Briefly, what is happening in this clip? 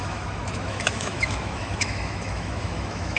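Badminton doubles rally.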